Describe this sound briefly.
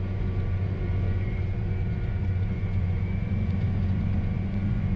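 John Deere 8530 tractor's six-cylinder diesel engine running steadily under load while pulling a vertical tillage tool, a steady drone heard from inside the cab.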